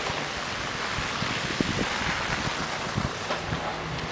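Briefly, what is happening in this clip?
Wind buffeting the microphone over a steady rush of street noise, with a few soft low thumps scattered through it.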